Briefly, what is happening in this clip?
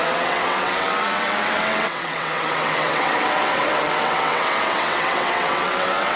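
Honda VFR400's 400cc V4 engine heard from on board at racing speed, revving up to around 13,000 rpm through the gears and falling away when the throttle is shut into corners, its pitch climbing and stepping with each gear change. A steady rush of wind noise runs underneath.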